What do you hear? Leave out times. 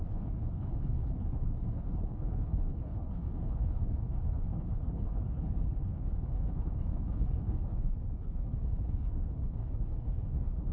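Cabin noise of a Mitsubishi Eclipse Cross PHEV cruising at expressway speed: a steady low rumble of road and tyre noise.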